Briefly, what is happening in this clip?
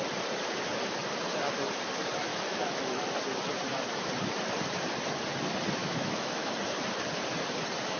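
Fast-flowing floodwater rushing steadily, an even, continuous wash of water noise.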